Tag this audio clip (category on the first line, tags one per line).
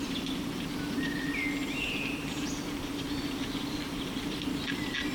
Soundscapes > Nature
artistic-intervention
data-to-sound
Dendrophone
modified-soundscape
natural-soundscape
phenological-recording
raspberry-pi
soundscape